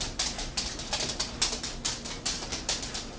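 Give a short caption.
Dog nails clicking on a hard floor.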